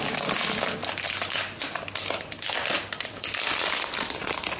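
A shiny pink plastic toy wrapper being crinkled and pulled open by hand, a dense, irregular crackling throughout.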